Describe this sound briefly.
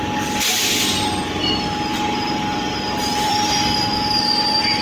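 Two electric multiple-unit local trains running side by side at speed: a steady rumble of wheels on rail under a continuous whining tone.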